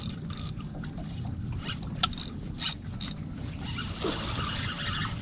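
Water slapping against a small fishing boat's hull as a steady low rumble, with patches of hiss and a few sharp clicks and knocks, the loudest about one and a half seconds in.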